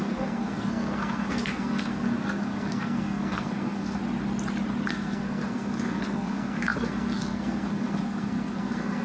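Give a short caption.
Close-up eating sounds: chewing, wet mouth smacks and small clicks as spicy squid, rice and okra are eaten by hand, over a steady low hum.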